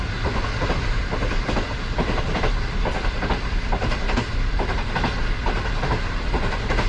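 Train running along track, a steady rumble of the wheels with repeated clickety-clack as they pass over rail joints.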